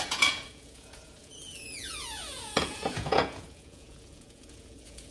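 A ceramic plate and a wooden spatula being handled and set down, giving a few clinks, then a tone sliding down in pitch and two louder knocks about two and a half seconds in. Underneath, the sandwich fries in the skillet with a quiet steady sizzle.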